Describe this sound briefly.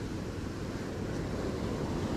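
Ocean surf breaking and washing up the sand close to the microphone, swelling and easing in slow waves, with wind rumbling on the microphone.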